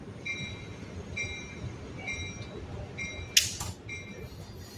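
A short high-pitched warning tone, a bell or beep, repeats about once a second at a stopped bilevel passenger train. About three and a half seconds in, a brief loud burst of air hiss comes twice in quick succession.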